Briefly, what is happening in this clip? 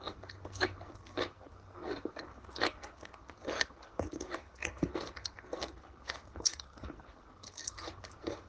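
Close-miked chewing of curried asparagus spears.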